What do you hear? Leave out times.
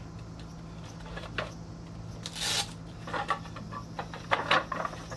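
Clicks, knocks and rattles of a slatted roll-up tabletop being lifted out of a folding wagon and unrolled across its top.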